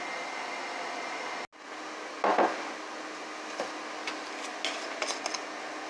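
A drinking glass set down on a stone countertop with two sharp clacks close together, followed by a few light clicks and taps.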